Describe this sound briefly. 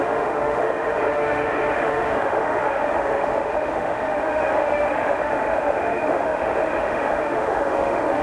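Twin General Electric F404 turbofans of an F/A-18D Hornet at taxi power: a steady jet rush with a thin, high whine on top that wavers slightly in pitch.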